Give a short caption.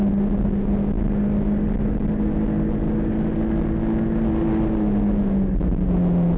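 Rally car engine heard from inside the cockpit, running hard at high, fairly steady revs.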